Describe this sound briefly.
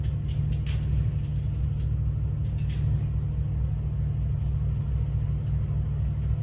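Diesel locomotives of an approaching Norfolk Southern freight train: a steady low engine rumble that slowly grows louder as the train draws closer.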